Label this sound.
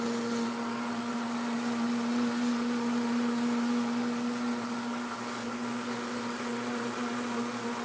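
blender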